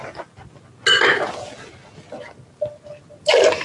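A wine taster slurping a mouthful of red wine, sucking air through it with a wet hiss about a second in, then spitting it out near the end.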